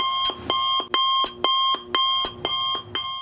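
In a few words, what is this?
phone alarm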